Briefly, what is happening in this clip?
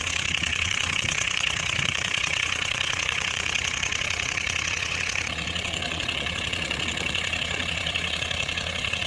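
Tractor-driven wheat thresher running steadily: a continuous engine and machine drone with a hiss of threshed straw and chaff.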